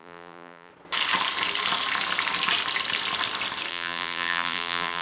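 Water-soaked paneer cubes frying in hot sunflower oil in a kadai. The oil bursts into sizzling about half a second in and keeps up a steady, dense crackle.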